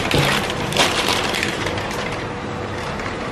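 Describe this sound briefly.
Bakery work noise: scattered clicks and knocks over a steady hum.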